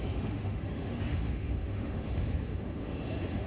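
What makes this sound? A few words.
freight train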